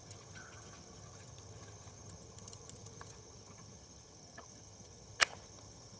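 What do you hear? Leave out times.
Insects buzzing steadily in a high band.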